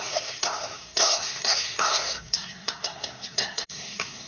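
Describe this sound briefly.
A knife chopping on a wooden board in a few scattered taps.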